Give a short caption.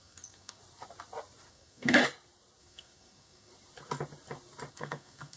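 Irregular small clicks and taps of a screwdriver working the screws of a plastic laptop bottom case.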